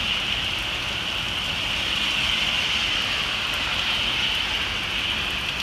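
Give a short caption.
Heavy rain falling steadily.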